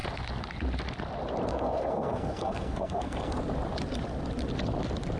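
Strong wind buffeting the microphone, with choppy lake waves slapping and splashing against the canoe's hull in many small sharp splashes.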